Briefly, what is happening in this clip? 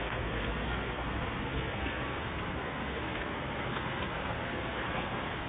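Dense crowd of carp churning at the surface of a concrete pond: a steady wash of water splashing with scattered small ticks and slaps.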